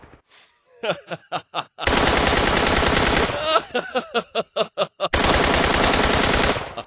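Two long bursts of tommy-gun fire, each about a second and a half, and a man laughing 'ha-ha-ha' in quick repeated syllables in the gaps between them.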